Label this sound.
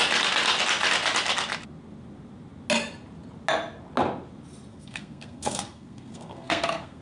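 cocktail shaker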